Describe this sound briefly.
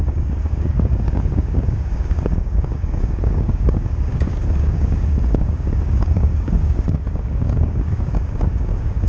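Classic Mercedes-Benz car driving along a road: a steady low rumble of wind on the microphone mixed with road and engine noise.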